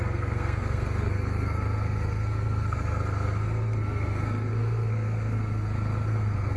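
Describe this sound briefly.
Off-road vehicle engine running steadily under way, a low, even drone heard from on board the vehicle.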